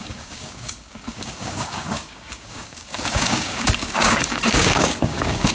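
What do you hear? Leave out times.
Mountain bike passing over a loose, rocky trail: tyres crunching and rattling over stones and the bike clattering.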